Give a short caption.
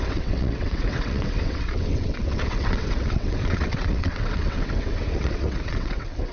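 Mountain bike descending a dry dirt trail at speed: wind rumbling over the bike-mounted camera's microphone, with the tyres running over the loose dirt and scattered clicks and rattles from the bike over bumps.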